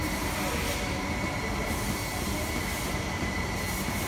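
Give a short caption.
Steady workshop machinery noise with a continuous hiss.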